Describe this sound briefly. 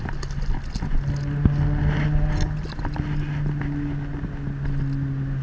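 A hooked crappie splashing at the water's surface as it is brought in by hand.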